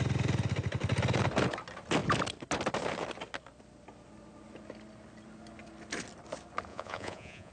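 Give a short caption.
Motorcycle engine running steadily.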